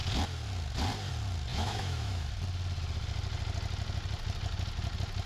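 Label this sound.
motorcycle engine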